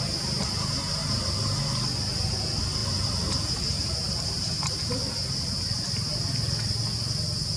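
Steady, high-pitched insect chorus over a low rumble.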